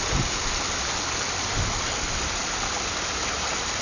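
Steady rush and splash of water pouring into a backyard koi pond from its waterfall.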